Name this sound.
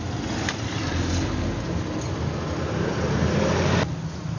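vehicle engine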